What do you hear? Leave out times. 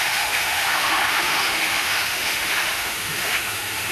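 Self-service K9000 dog-wash machine running: a steady motor hum with a hiss from its hose as it is played over a puppy.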